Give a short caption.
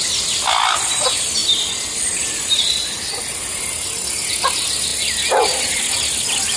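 Steady chorus of crickets and other insects, with scattered short bird chirps.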